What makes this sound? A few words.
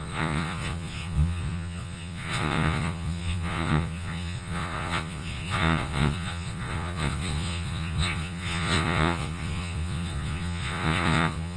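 kayak paddle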